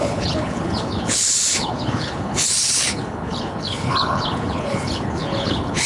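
Small birds chirping repeatedly over steady outdoor background noise, broken by three loud short hisses, about a second and a half, two and a half, and six seconds in.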